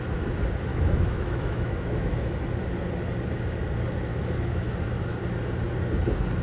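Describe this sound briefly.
Amtrak Pennsylvanian passenger train running, heard from inside the coach as a steady low rumble.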